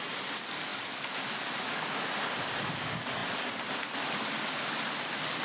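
Stream water running over rocks: a steady rushing noise.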